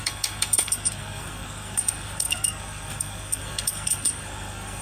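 Steel wrenches and sockets clinking against each other: a string of light metallic clinks in three short clusters, over a steady low hum.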